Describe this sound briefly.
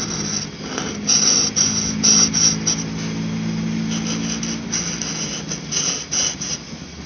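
Artline 70 permanent marker scratching across paper in quick short strokes as the zebra's stripes are filled in, in several bursts with brief pauses between them.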